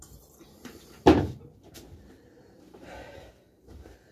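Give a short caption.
Irregular knocks and thumps in a small room.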